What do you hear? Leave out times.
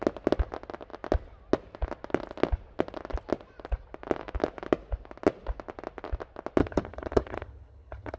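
Aerial fireworks bursting in rapid succession: a dense, continuous run of sharp bangs over steady crackling.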